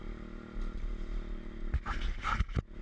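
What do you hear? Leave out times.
Pit bike engine running and revving along a rough dirt trail, with sharp knocks and clatter as the bike goes over bumps.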